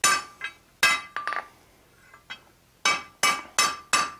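Hand hammer striking a square mild steel bar on a steel anvil, each blow ringing out brightly. Two blows, each with a lighter follow-up tap, then after a pause a steady run of blows about three a second.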